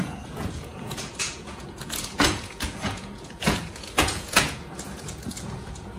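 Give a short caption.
Goat's hooves stepping and knocking on the metal grating of a goat stand: scattered light taps.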